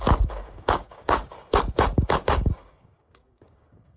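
About nine 9mm pistol shots fired in quick pairs over less than three seconds, stopping about three seconds in.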